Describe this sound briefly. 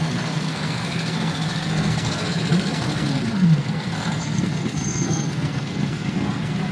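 Motorcycles and motor trikes rolling past slowly one after another, their engines running steadily at low revs, with crowd chatter.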